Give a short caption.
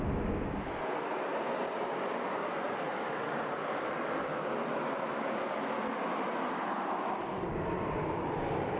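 Boeing X-32B's jet engine running at high power to hold the aircraft in a vertical-lift hover: a steady, loud rush of jet noise with no distinct pitch.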